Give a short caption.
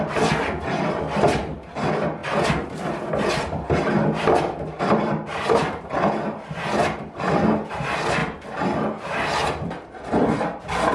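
Hand plane shaving the face of an oak slab.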